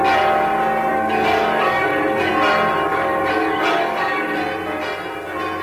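Bells ringing, with a fresh strike about once a second over a sustained ring, slowly fading.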